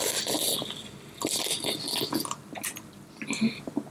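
Cola being gulped and slurped straight from aluminium cans in a drinking race, in irregular bursts of swallowing and sucking.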